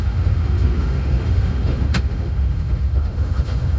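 Steady low rumble of a moving road vehicle heard from inside, with a single sharp click about two seconds in.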